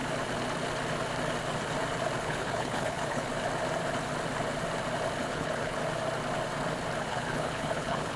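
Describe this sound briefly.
Cuisinart food processor motor running steadily, blending ingredients into a smooth liquid batter.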